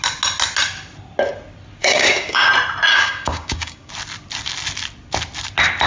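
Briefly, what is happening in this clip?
Stone pestle pounding chili paste in a granite mortar: bursts of quick, sharp strikes.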